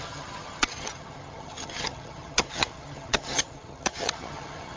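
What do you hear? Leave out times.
Stone tools cutting and scraping at hide and bone, heard as irregular sharp scrapes and clicks over a low steady rumble.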